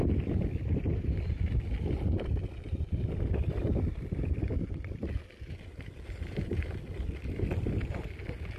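Wind buffeting the microphone of a bicycle riding along a dirt path, an uneven low rumble mixed with the rolling of the tyres, easing briefly about five seconds in.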